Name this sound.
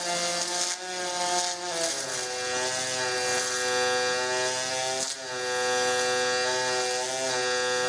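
welding arc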